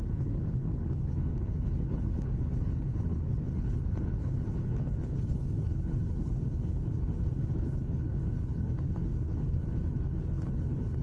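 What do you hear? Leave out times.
Boeing 737 MAX 8 cabin sound while taxiing: the CFM LEAP-1B engines at low thrust give a loud, steady low rumble with a faint steady whine above it.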